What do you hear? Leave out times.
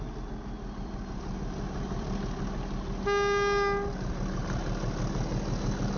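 Colas Rail Class 37 diesel locomotive, with its English Electric V12 engine, running as it approaches with the test train.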